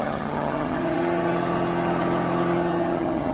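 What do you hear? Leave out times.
Car engine heard from inside the cabin, first a noisy wind-and-road rumble.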